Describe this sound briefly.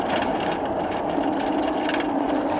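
Steady engine and road noise heard from inside a moving vehicle's passenger compartment.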